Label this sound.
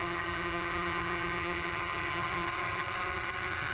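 ATV engine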